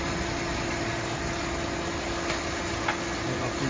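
Electric blower running steadily with an even hum and the rush of air it forces into a charcoal forge. A single light click comes about three seconds in.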